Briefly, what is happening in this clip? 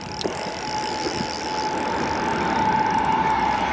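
Spinning reel working while a hooked fish is played: the drag ticks.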